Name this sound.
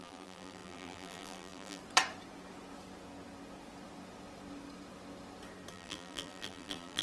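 seasoning shaker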